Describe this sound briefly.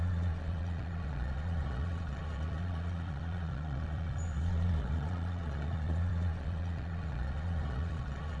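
Heavy diesel engine of construction machinery running steadily.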